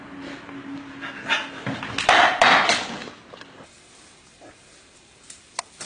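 A loud burst of scuffling, breathy noise with two sharp knocks, then a string of sharp snaps and cracks of twigs as a bull moose thrashes its antlers in brush.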